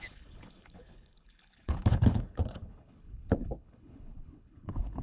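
Water splashing and sloshing against a boat in irregular surges, the loudest starting suddenly about one and a half seconds in.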